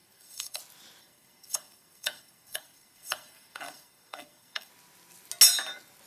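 Kitchen knife chopping onion on a wooden cutting board: short, sharp knocks about two a second, the loudest a little before the end.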